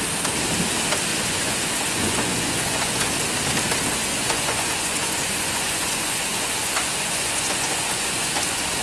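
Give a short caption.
Heavy rain falling steadily.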